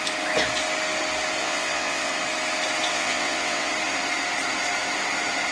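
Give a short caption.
Multi-colour 3D printer running mid-print, its fans and stepper-driven gantry giving a steady whir with a few faint steady tones.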